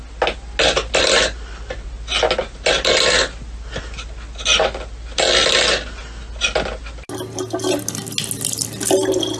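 A stainless steel pet bowl scraped and knocked about on a wooden floor by a cat's paw, in a series of short irregular scrapes. About six and a half seconds in, this gives way to a thin stream of tap water trickling into a plastic bottle.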